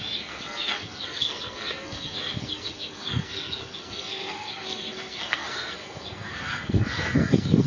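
Outdoor birdsong: small birds chirp in quick, repeated falling notes. Near the end come a few harsher, louder calls along with low thumping sounds.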